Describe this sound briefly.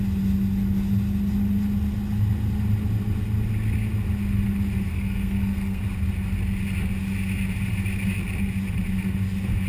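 Motorboat engine running steadily under way, heard from on board.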